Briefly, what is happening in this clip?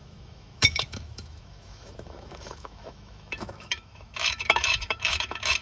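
Hammer blows on the casing of a 1961 Johnson outboard being taken apart.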